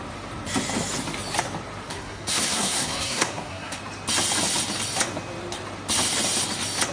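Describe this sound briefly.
CP-50A automatic turntable cartoning machine running: steady mechanical clatter as the rotary table indexes.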